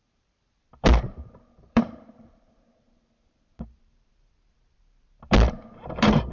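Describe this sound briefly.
Shotgun fire during a dove hunt: loud, sharp blasts with short ringing tails.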